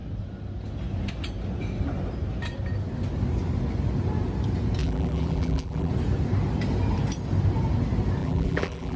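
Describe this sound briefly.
Steel leaf spring leaves clinking and knocking as they are handled and stacked into spring packs, with scattered sharp metal clicks over a steady low factory machinery hum.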